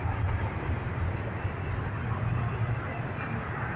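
Double-stack intermodal freight cars rolling steadily past on the rails, mixed with passing highway traffic.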